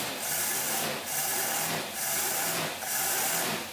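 Engine running on a test stand with a Rochester two-barrel marine carburetor, blipped repeatedly by hand at the throttle. There are about four surges a little under a second apart, with a loud rush of intake air, and it settles lower near the end. The carburetor takes the throttle without stumbling.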